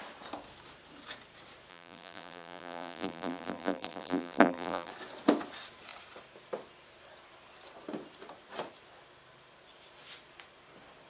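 Hard plastic clicks, knocks and rubbing as a car's air filter box and intake hose are handled and pulled loose by hand, with a flurry of sharp clacks in the middle and two more knocks later on.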